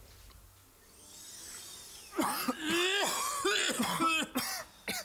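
Men coughing and spluttering hard, several times, beginning about two seconds in after a quiet start.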